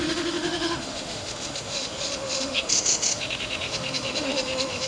Common Snipe flying in the bog: Estonia
Common Snipe flying in the bog at night in Estonia